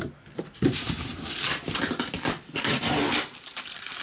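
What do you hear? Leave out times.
Taped cardboard case of trading-card boxes being torn open and the cellophane-wrapped boxes handled and stacked.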